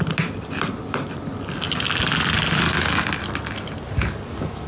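Battery-powered toy mouse with its small motor whirring in a rapid buzz for about a second and a half, after a few sharp clicks. A dull thump follows about four seconds in.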